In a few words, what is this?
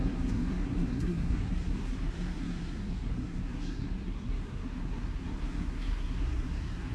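traffic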